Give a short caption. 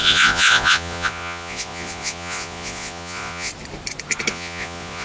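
Small clicks and taps of a clock movement being fitted by hand, its hex nut and hands put on the shaft.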